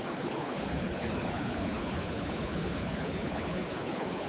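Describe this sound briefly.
Steady outdoor rushing noise, even and unbroken.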